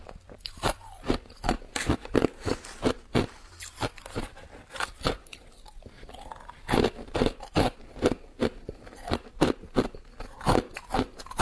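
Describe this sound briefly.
Hard ice chunks being bitten and chewed right at the microphone.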